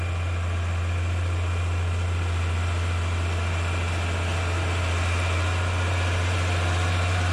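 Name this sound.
bulldozer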